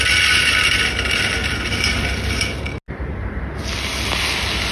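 Tiny dried shrimp (jawla) pattering and rattling onto a steel plate. After a short gap, hot spiced oil tempering is poured over the dried-shrimp mix and sizzles with an even hiss.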